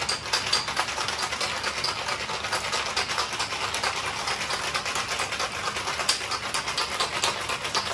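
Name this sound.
cocktail shaker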